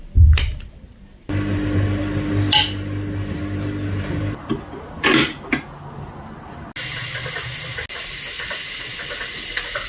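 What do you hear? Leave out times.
Kitchen cooking sounds in several short stretches.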